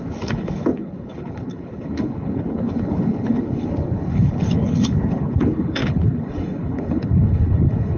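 Hand tools being handled against a wall: a tape measure is pulled out and set down and a stud finder is pressed flat on the wall, giving a few sharp clicks and knocks, the loudest just before five and a half seconds in.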